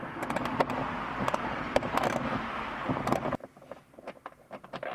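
A power driver with a 10 mm socket running, backing a bolt out of the vehicle's roof trim, with clicking and rattling throughout; it stops abruptly about three seconds in, followed by a few light clicks.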